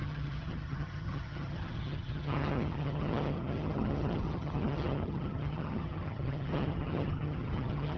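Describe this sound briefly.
Wind buffeting the camera's microphone as a skier glides downhill at speed, mixed with the hiss of skis running over groomed snow.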